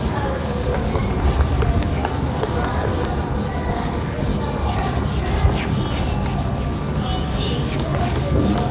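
Whiteboard duster rubbing across a whiteboard, wiping off marker writing.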